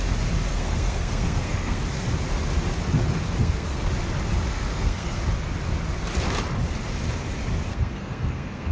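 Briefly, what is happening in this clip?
Heavy rain drumming on a car's roof and windscreen, heard from inside the cabin over the low rumble of the car driving on a wet road.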